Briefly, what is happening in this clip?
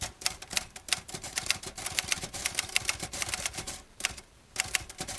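Manual typewriter being typed on: rapid, irregular keystrokes clacking in runs.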